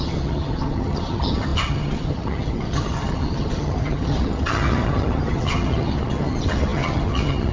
Buzludzha, Bulgaria, inside hall - Buzludzha, Bulgaria, large hall 4
Part four of the concert of remnants of the house of communism
15 July 2019, 12:36